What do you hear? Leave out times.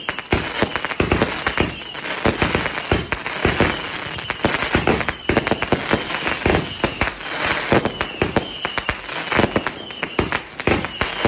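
Rapid-fire aerial firework barrage.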